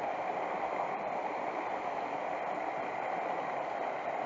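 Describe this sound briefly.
Creek water running over rocks into a pool: a steady rushing, gurgling sound.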